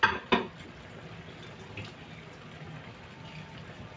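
Chicken menudo in tomato sauce simmering in a pan, a steady low bubbling hiss. Two short, sharp sounds come just after the start.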